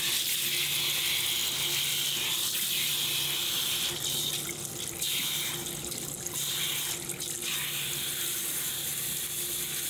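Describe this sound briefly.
Water spraying steadily from a handheld shampoo-basin sprayer onto a head of hair and splashing into a ceramic sink as the shampoo is rinsed out.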